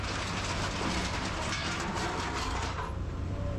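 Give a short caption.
Diesel engine of a scrap material handler running steadily, heard from inside its cab, with stretches of rough hydraulic and scrap-metal noise as the grapple works the pile.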